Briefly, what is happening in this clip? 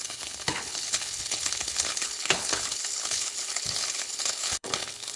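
Canned-mackerel stir-fry sizzling in a frying pan while a metal spoon stirs and scrapes through it, with scattered clicks of the spoon on the pan.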